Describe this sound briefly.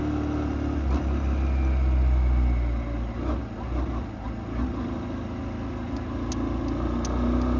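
Kymco Quannon 125 motorcycle engine running while riding along, heard with a low rumble underneath.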